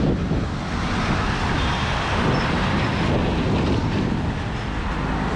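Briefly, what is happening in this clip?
Road traffic on a busy avenue: vehicles passing in a steady wash of road noise that swells and eases, with some wind rumble on the microphone.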